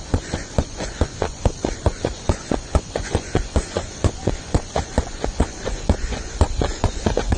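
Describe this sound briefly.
Football being juggled.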